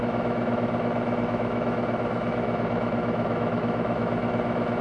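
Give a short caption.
Technicolor 810 8mm film-loop projector running: a steady mechanical hum made of several held tones, even in level.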